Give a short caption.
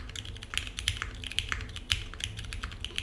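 Continuous typing on a 60% mechanical keyboard with a POM plate in an unfoamed o-ring-mounted case, Cherry MX Brown tactile switches with switch films, and GMK keycaps.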